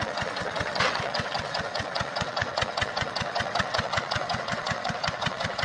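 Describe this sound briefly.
Small tractor's engine running with a fast, even beat as it pulls a disc plough through the soil.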